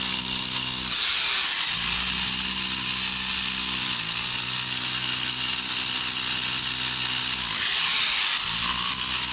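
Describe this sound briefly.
Electric rotary hammer chiselling into old concrete foundation.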